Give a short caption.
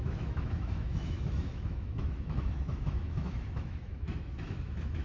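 Union Pacific mixed freight train rolling past: a steady, loud rumble of steel wheels on rail, with scattered clicks and clanks.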